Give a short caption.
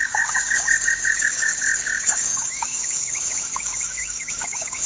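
Animal sounds: a steady high-pitched insect buzz.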